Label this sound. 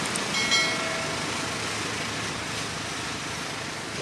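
freight train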